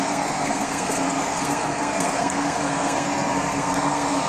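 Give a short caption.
Coal forge fire blown by its air blower: a steady rushing noise with a low hum.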